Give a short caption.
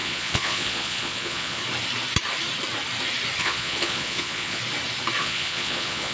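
Diced pork sautéing with tomato, garlic and onion in an aluminium wok, with a steady sizzle. A metal spatula stirs through it, scraping and knocking against the pan in irregular clicks.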